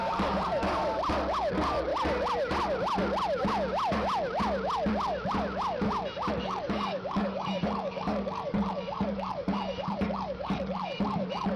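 A vehicle siren in a fast up-and-down yelp, about three cycles a second, with drums beating underneath.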